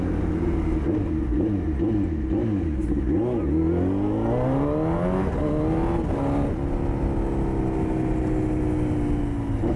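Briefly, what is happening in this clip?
Suzuki Hayabusa 1300's four-cylinder engine breathing through an aftermarket stainless-steel exhaust tip, heard from the rider's seat.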